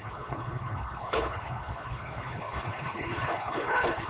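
Metal spanner clinking against a Honda Activa scooter engine: a sharp tap about a second in and another near the end, over a low steady hum.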